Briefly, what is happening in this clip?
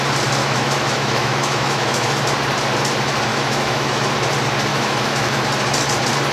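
Steady whir of room fans and an air conditioner running, with a constant low hum.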